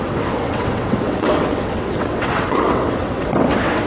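Tennis racquets striking the ball during a rally on a clay court: three sharp knocks, about one every second, over a low murmur from the crowd.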